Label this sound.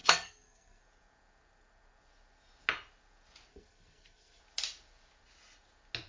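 cordless drill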